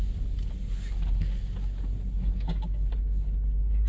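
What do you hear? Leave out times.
Dodge Grand Caravan 3.3-litre V6 running under load as the van is driven, heard from inside the cabin.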